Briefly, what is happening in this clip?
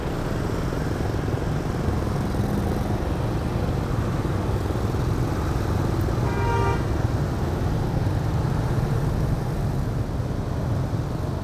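Steady road traffic: motor scooters and cars running past on a busy road.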